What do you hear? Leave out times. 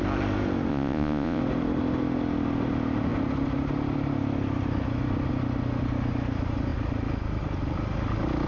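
Honda CRF450RL's single-cylinder four-stroke engine running under way on a dirt road, its pitch rising and falling as the throttle opens and closes.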